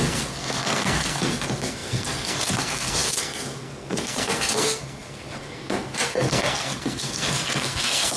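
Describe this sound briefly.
Cardboard packaging and packing inserts being handled as a large shipping box is unpacked.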